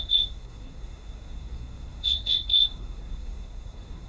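Small cylindrical brass whistle blown in two quick sets of three short, high-pitched toots, about two seconds apart; not really loud.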